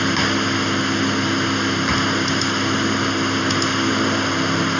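Steady electrical hum and hiss from the recording setup, with a few faint mouse clicks scattered through it.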